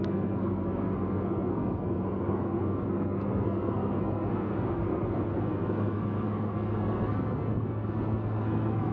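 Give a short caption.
A bus engine running, heard from inside the moving bus.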